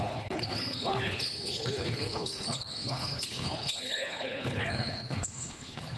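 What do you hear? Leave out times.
Live basketball game sound in an echoing gym: voices calling out, and a basketball bouncing off the hardwood floor.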